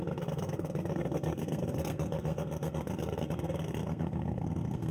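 Car engine running loudly and steadily, with a rapid pulsing exhaust note.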